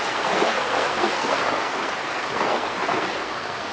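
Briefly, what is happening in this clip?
Surf washing up a sandy beach.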